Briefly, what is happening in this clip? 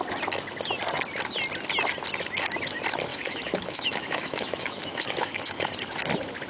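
Two Nigerian Dwarf goat kids sucking hard on bottle nipples: a dense run of quick wet smacks and slurping clicks, with a few sharper clicks standing out.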